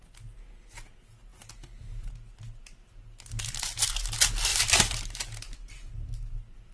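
A foil hockey card pack torn open by hand. The wrapper crinkles and rips, loudest for about two seconds midway, with a few light crinkles before it.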